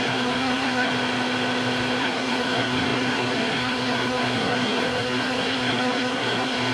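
Steady machine hum with a constant hiss underneath: one strong low tone and fainter higher ones that never change.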